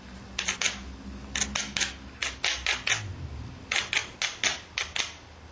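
Hammerstone brushed and tapped lightly against the edge of a stone Clovis point preform: about a dozen sharp, light clicks in small clusters of two or three. It is smoothing a pitted spot on the hammerstone's striking face into a good contact area before a strike, since hitting with a dented area can give a bad release.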